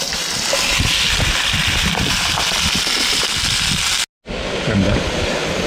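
Cubed raw meat sizzling and frying steadily in a hot black steel pan on a camp stove, with a few clicks of tongs against the pan near the start. The sizzle cuts out for an instant partway through, then carries on.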